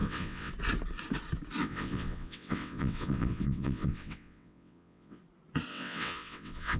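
Items being handled: a quick run of light knocks and scrapes, then after a brief gap a stretch of rustling.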